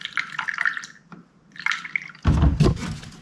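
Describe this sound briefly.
Coolant being poured from a plastic jug through a funnel into a car's expansion tank, splashing and gurgling in two spells.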